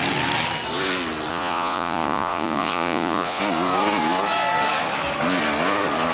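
Motocross bikes' four-stroke engines revving hard, the pitch climbing and dropping again and again as the riders work the throttle and shift through corners and jumps.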